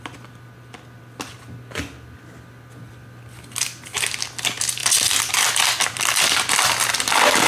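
Foil wrapper of a Panini Mosaic basketball card pack crinkling and tearing as it is ripped open by hand. The crinkling starts a little before halfway in, lasts about four seconds and is loudest near its end. A soft low thump follows.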